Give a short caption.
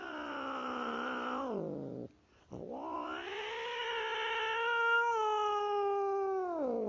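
Two long, drawn-out cat-like yowls.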